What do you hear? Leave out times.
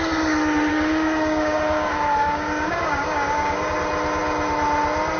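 Winch hauling a cable under heavy load to roll a log.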